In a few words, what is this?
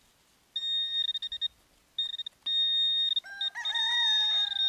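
metal detector pinpointer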